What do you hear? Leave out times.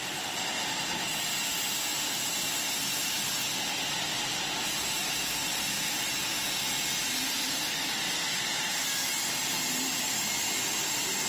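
Large band saw running steadily while a wooden plank is fed through its blade, a continuous even whir of motor and blade in wood.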